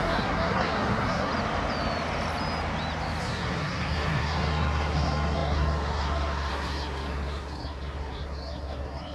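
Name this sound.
jet airliner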